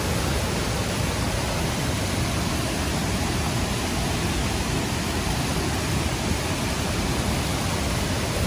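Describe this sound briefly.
Canim River white water rushing over rock ledges above Canim Falls.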